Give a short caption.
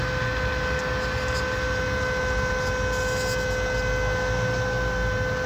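A steady electrical hum at one pitch with overtones, over a low, even rumble.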